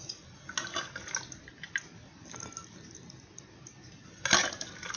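A metal ladle serving thick rajma curry into a steel bowl: wet plops and squelches of the beans and gravy, with light scrapes and taps of the ladle on the bowl. The loudest knock comes about four seconds in.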